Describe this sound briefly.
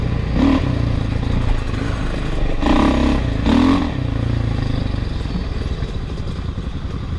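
Off-road engine running close by, its note swelling in several throttle surges, with loose rock clattering and scraping under the tyres.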